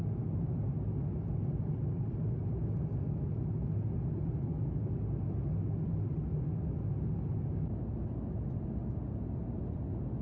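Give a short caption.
Steady in-flight cabin noise of an Airbus A350-1000 in its climb, heard at a window seat: engine and airflow noise with a deep hum under a broad rush.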